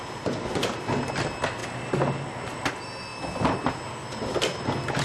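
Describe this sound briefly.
An SWF TF600VK automatic tray former running, set to erect and hot-melt glue cardboard trays at fifteen a minute. Its forming cycle gives repeated clanks and knocks over a steady machine hum.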